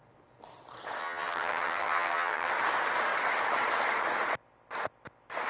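Audience applauding at the end of a talk. The applause swells in about a second in, and near the middle the sound cuts out abruptly to near silence several times, each for a fraction of a second.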